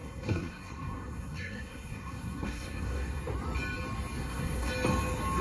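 Steam locomotive No. 60 rolling slowly past tender-first, a low rumble with a sharp clank or click about once a second, growing louder as it draws near.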